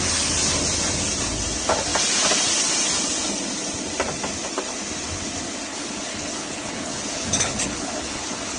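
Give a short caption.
Beef cubes in sauce sizzling in a frying pan, stirred with a metal spatula that scrapes and taps the pan now and then.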